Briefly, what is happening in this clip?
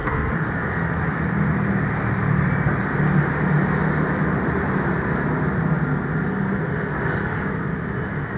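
A steady low mechanical drone with a faint hum, and a couple of faint clicks early on.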